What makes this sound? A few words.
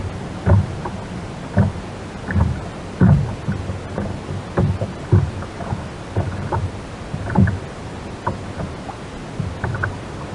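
kayak hull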